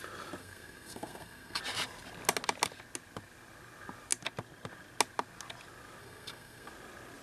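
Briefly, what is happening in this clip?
Small plastic and metal probe parts and hand tools set down and tapped on a workbench top.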